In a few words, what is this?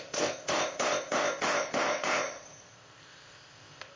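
hammer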